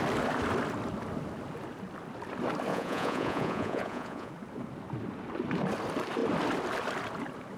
Soundscapes > Nature
Sea.Water.Waves.Splash.
Sea records with splashing Recorded that sound by myself with Recorder H1 Essential
Water, Sea-Water-Splash, Splash, Sea